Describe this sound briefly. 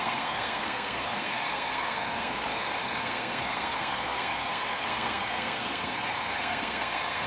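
Handheld hair dryer blowing steadily, drying a fresh coat of water-based leather dye.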